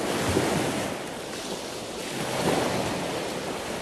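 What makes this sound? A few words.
ocean waves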